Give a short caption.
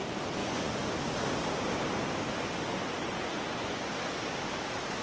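Outdoor ambience that changes abruptly a few times.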